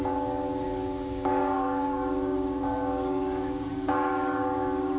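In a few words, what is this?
church bell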